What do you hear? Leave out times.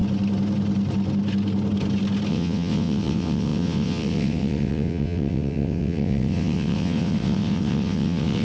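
Sovek LAN-5 electric root-vegetable fodder cutter running at full speed, its single-phase 1.7 kW motor giving a loud, steady hum. Fodder beets are fed in one after another and shredded by the four-knife cutting disc, heard as irregular rougher stretches of cutting noise over the hum.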